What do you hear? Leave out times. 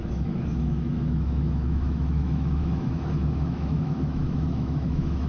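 LiAZ 5292.67 city bus with a YaMZ-53624-40 natural-gas engine, heard from inside the cabin: a steady low engine drone.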